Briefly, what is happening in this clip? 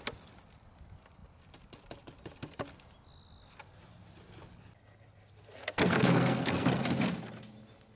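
Plastic gallon milk jug being worked loose and pulled out of garden soil, with scattered crackles and scrapes of plastic and dirt.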